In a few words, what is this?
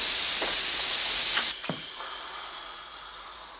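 television static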